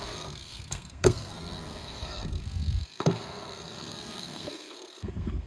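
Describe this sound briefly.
BMX bikes riding concrete skatepark ramps.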